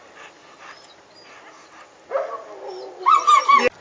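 A dog whines from about two seconds in. Near the end come three loud, high yelps in quick succession, which cut off suddenly.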